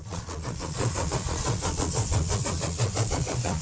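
An engine running with a fast, even beat over a low hum, fading in from silence.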